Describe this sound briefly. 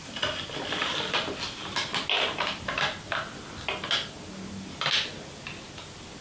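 Peel-off lid being pulled back from a plastic dessert pot.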